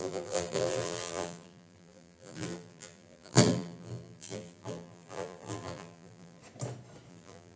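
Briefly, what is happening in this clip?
Metal parts of a small wood lathe being handled and fitted together, the tool rest being set in place: irregular clicks, knocks and clatter.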